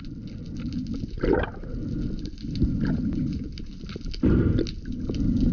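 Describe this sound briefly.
Water gurgling and sloshing around a spearfisher's camera, with irregular knocks and bursts of bubbling.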